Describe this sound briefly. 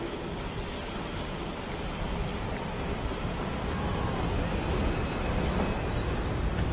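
Steady rush of wind on the microphone of a moving bicycle, over the continuous noise of city traffic and trams.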